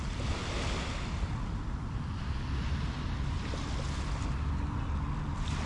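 Small sea waves washing onto a sandy shore, the hiss swelling and fading a few times, over a steady low rumble of wind on the microphone.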